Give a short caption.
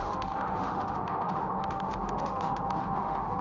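Bajaj motorcycle running steadily at road speed in rain, with a dense rush of wind and rain noise over the microphone and a patter of fine ticks from raindrops.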